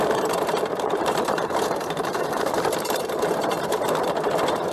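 Electric bike ridden fast along a dirt single-track: a steady mechanical whirr of the drivetrain and tyres on dirt, with continuous fine rattling.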